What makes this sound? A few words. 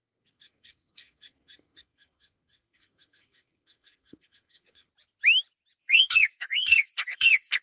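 francolin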